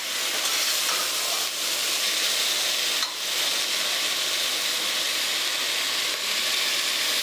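Mushrooms, tomato and onion sizzling in a pressure-cooker pot, stirred with a steel ladle that scrapes and knocks against the metal. The clearest knock comes about three seconds in.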